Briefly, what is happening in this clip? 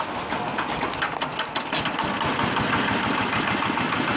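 Small single-cylinder diesel engine on a corn thresher running steadily with a rapid, uneven clatter of knocks, belted to the thresher's drum.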